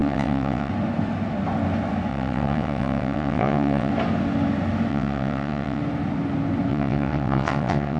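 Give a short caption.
Caterpillar 320D excavator's six-cylinder diesel engine running steadily under hydraulic work, with scattered metallic knocks and clanks from the machine.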